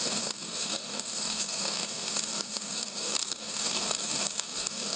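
Flux-core wire-feed welding arc crackling and sizzling steadily, with a low steady hum underneath.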